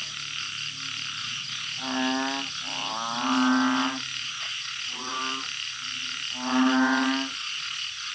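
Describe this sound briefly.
Male truncate-snouted burrowing frogs (balloon frogs, Glyphoglossus molossus) calling.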